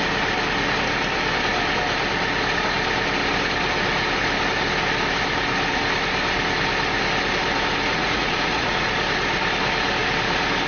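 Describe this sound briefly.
Band sawmill running: a steady, continuous mechanical noise with a held high tone.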